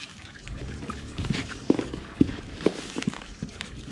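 Handling noise from unpacking: a plastic-bagged reel handle and packaging being moved and set down on a stone table, giving a run of sharp knocks and taps, the loudest about two to three seconds in.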